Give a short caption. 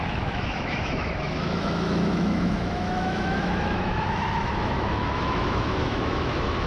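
Rental racing kart's engine running hard, heard from the driver's seat over a constant rush of noise.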